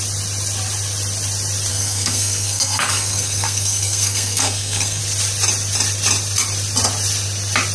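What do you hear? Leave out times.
A perforated steel slotted spoon stirs mawa and crumbled paneer in a non-stick kadhai, scraping and clicking against the pan at irregular moments as the filling is roasted.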